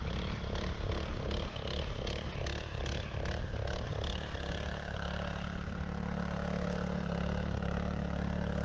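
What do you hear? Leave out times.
Honda GP160 single-cylinder four-stroke engine on a rear-tine rotavator running under load while its tines churn through soil.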